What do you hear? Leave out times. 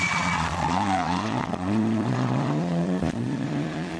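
Rally cars' two-litre four-cylinder S2000 engines revving hard as the cars pass at speed one after another, the engine note climbing and dropping again and again through gear changes and lifts.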